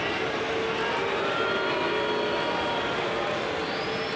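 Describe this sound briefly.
Steady noise of a large ballpark crowd, with scattered individual shouts and calls rising out of it.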